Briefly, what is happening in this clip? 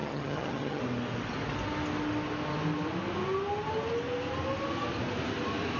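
X'Trapolis electric train pulling out of the station.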